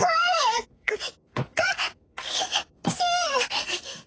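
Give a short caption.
A girl's high-pitched voice making a string of short wordless whines and grumbles, about half a dozen in a row, the pitch sliding up and down in each.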